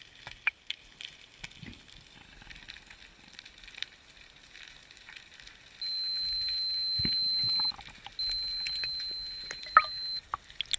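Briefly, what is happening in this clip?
Dive watch alarm beeping underwater.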